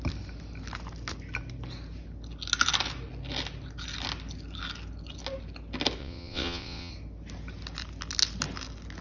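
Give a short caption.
Crisp, blistered skin of an oven-roasted pork hock (crispy pata) cracking and crunching as fingers press into and break it open.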